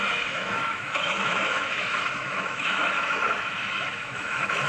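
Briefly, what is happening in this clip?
Small waves washing and lapping over a stony shore, a steady noisy rush.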